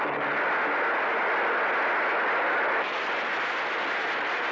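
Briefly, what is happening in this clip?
A crowd applauding in a sustained ovation, heard through an old 1950s newsreel soundtrack.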